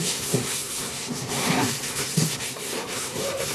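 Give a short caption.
A rag wiping and rubbing back and forth over charred, carved wooden panels, applying mineral spirits.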